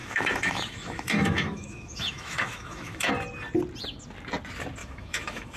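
Metal clanks and clicks from handling perforated aluminium step plates and their bolt-and-pin fastening, a string of separate knocks with a short ring after each, the loudest about a second in and again about two and a half seconds in.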